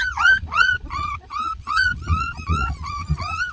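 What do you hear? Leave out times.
A litter of three-and-a-half-week-old beagle puppies whining and whimpering together, many short high cries overlapping.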